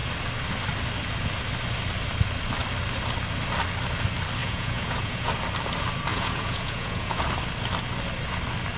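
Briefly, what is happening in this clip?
Raw bacon strips sizzling on a hot propane flat-top griddle: a steady frying hiss that starts suddenly as the first strips go down.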